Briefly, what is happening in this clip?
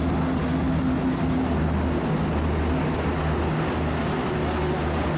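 WAP7 electric locomotive hauling ICF Rajdhani coaches slowly along a station loop line: a steady rumble of wheels on rails with a low, wavering hum from the locomotive.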